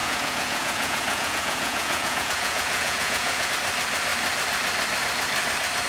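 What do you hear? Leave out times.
Vacuum cleaner running steadily, a faint steady tone above an even rushing noise, its suction drawing air through a Lego Technic inline-four vacuum engine that turns over slowly with its superchargers engaged.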